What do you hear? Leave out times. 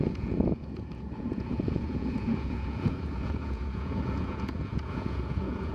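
Dog sled gliding over a packed snow trail: a steady hiss and scrape of the runners, with scattered clicks and knocks from the sled and wind on the microphone.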